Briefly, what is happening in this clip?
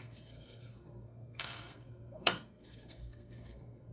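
Handling of a stainless-steel U-lock's small parts with a screwdriver: scattered light clicks, taps and scrapes of metal and plastic.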